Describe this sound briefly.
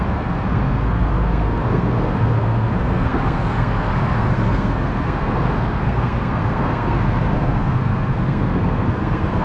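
Steady outdoor background noise: an even hiss with an uneven low rumble underneath, with no distinct events.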